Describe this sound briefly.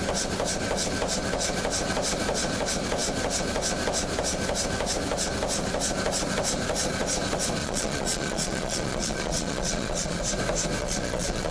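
1969 Hundested two-cylinder, 150 hp two-stroke hot-bulb (semi-diesel) marine engine running steadily while warming up, with an even, rapid knocking beat over a low hum.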